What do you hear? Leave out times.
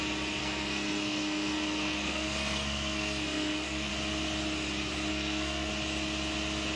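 John Deere 310 backhoe loader's diesel engine running steadily as its arm and bucket push against a brick wall.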